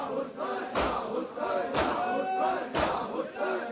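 A crowd of men chanting a Muharram nauha lament together, with their palms striking their bare chests in unison about once a second (matam).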